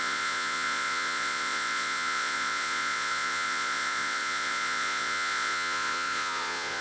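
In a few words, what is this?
electric drill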